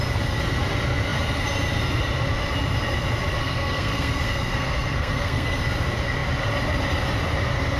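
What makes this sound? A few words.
train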